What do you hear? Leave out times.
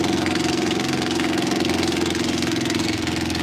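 Small fishing boat's engine running steadily at low speed.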